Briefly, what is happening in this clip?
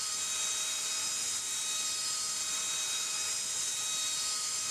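High-speed CNC spindle driving a small end mill as it mills a round pocket in brass plate: a steady high-pitched whine with several steady tones over a hiss.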